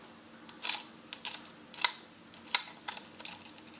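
A spoon cracking the hard caramelized sugar crust of a crème brûlée in a ceramic ramekin: a series of about seven sharp, brittle cracks and taps starting about a second in.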